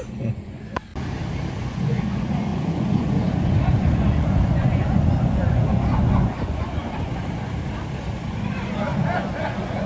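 A man laughs briefly. Then, from about a second in, people's voices chatter in the background over a low steady rumble.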